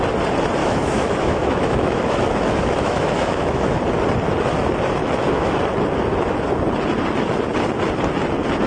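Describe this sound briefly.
Steady rushing wind buffeting the microphone of a moving vehicle, mixed with road and travel noise.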